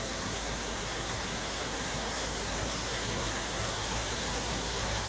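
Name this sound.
floodwater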